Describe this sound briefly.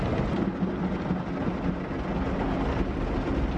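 Automatic car wash heard from inside the car: cloth brushes scrubbing and slapping against the side window and body while water sprays over the car, making a loud, steady wash of noise.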